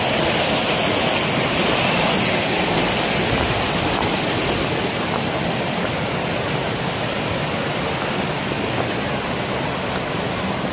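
Waterfall rushing steadily, an even hiss with no breaks. Its highest part eases off about halfway through, and a few faint clicks come through.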